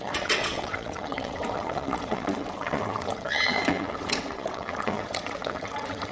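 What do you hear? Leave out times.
Meat curry bubbling in a metal pot on the stove while a ladle stirs through it, with a few clinks and scrapes of the ladle against the pot.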